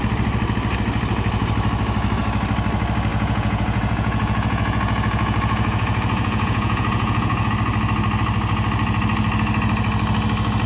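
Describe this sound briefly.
Sonalika tractor's diesel engine running under load as it drives a Field King rotavator through wet, grassy soil, a steady mid-pitched drone.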